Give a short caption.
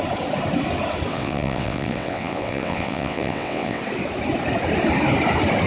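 Waterfall and river rapids rushing: a steady, even noise of falling and tumbling water.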